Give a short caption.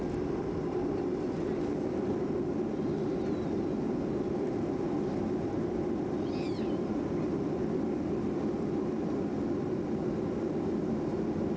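Cabin noise of a jet airliner landing.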